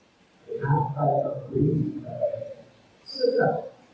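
A man's voice over a microphone speaking in short, drawn-out phrases with pauses between them. The voice comes in about a second in, after a brief lull.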